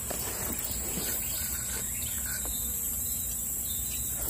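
Steady high-pitched chorus of insects in the grass around the pond.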